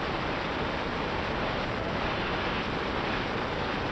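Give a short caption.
5-inch FPV quadcopter's motors and propellers, recorded by the onboard camera's own microphone: a loud, steady rushing noise of prop wash with a faint steady whine underneath.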